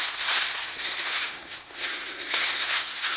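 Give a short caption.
Sesame seeds being sprinkled from a packet onto wet pie batter in a metal baking tray: a soft, continuous patter.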